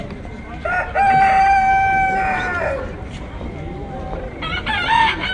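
A rooster crowing: one long held call starting about half a second in that drops in pitch at its end. Near the end comes a shorter, wavering call.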